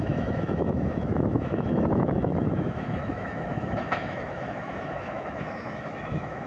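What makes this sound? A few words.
subway train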